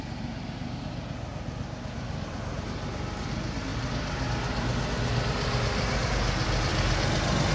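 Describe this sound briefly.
Tractor engines and a tractor-mounted forage harvester running steadily in a cornfield harvest, a low engine hum under a steady hiss. The engine sound grows steadily louder as a tractor towing a silage wagon comes close.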